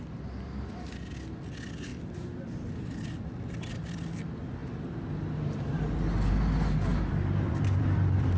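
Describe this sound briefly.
Small knife cutting through an onion held in the hand, faint soft cuts and scrapes.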